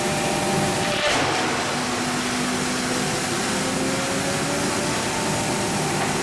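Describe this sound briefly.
Hammer-mill crusher running steadily with its blower: an even rushing noise over a steady hum.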